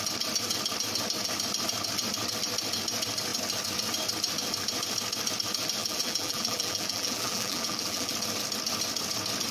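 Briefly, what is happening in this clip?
Commercial planetary mixer running steadily at speed, its motor and gearing giving a constant hum and whine as the beater whips sponge cake batter in a stainless steel bowl.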